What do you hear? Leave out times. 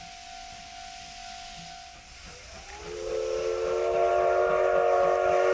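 Steam whistle of the class C12 tank locomotive C12 66 blown in long blasts, each a held chord of several pitches that slides up as it opens. Between the two blasts comes a short run of rapid, even exhaust beats.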